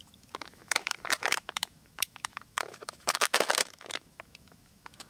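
Paper towel and plastic crinkling and crackling as they are handled, in two bunches of sharp crackles about a second in and about three seconds in.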